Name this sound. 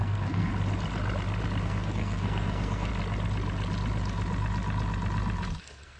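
engine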